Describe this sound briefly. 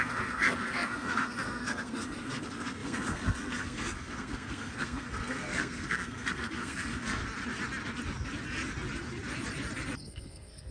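A large flock of white domestic ducks quacking together in a dense, continuous din.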